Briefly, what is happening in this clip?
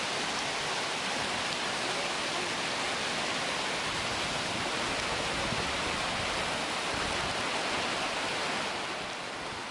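Steady rushing of Class IV whitewater rapids, a loud, even hiss that holds at one level throughout.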